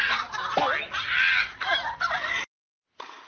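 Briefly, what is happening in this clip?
High-pitched, cackling laughter in quick bursts.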